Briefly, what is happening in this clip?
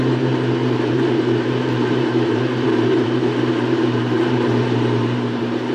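Countertop blender running steadily, puréeing carrot ginger soup.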